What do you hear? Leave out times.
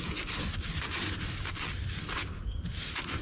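An old paintbrush scrubbing wet silt off a car's windshield glass: a run of short, irregular scratchy brush strokes with a couple of brief pauses.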